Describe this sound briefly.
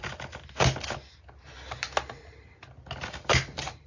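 Creative Memories Border Maker cartridge with the Zebra Stripe punch, pressed down through patterned paper.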